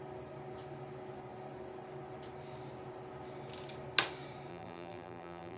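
Steady room hum with a few fixed tones, like a fan or air conditioner running, with one sharp click about halfway through and a few faint ticks.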